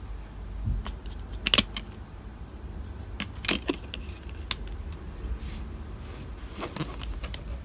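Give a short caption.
Handling of an open plastic CD jewel case and its paper lyric insert: scattered sharp clicks and short rustles of paper as the folded sheet is pulled out and opened, over a faint low hum.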